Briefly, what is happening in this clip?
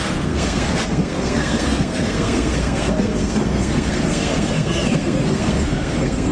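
Freight train of tank wagons and sliding-wall wagons rolling past close by, a steady loud rumble and clatter of wagon wheels over the track.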